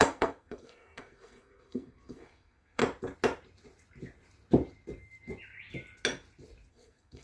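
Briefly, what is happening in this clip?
Kitchen utensils knocking and clinking against dishes and bowls at irregular intervals during food preparation.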